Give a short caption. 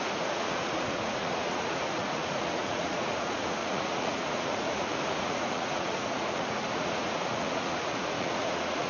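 Fast river rapids rushing steadily, a constant even roar of water with no breaks.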